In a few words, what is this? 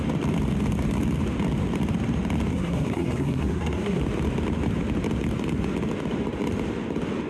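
fireworks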